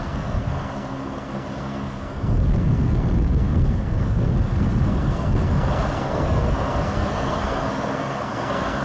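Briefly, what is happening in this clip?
Saab 340B's GE CT7 turboprop engines running on the ground during an engine run: a steady propeller and turbine drone with several steady tones.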